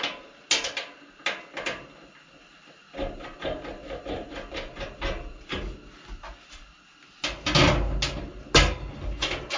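Metal clicks, taps and rattles of a kerosene heater's sheet-metal parts being handled as the heater is reassembled and its fasteners tightened. The clatter gets louder near the end, with one sharp knock.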